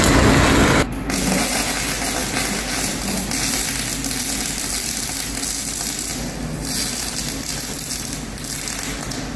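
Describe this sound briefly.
MIG welding arc running steadily as the new wear-plate skin is welded into an excavator bucket.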